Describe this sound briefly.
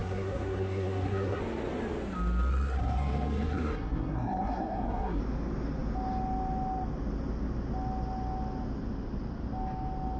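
Caterpillar 140M motor grader's diesel engine running steadily under work.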